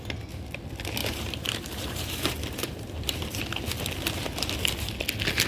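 Several cats crunching dry kibble: an irregular run of small crisp crunches and clicks.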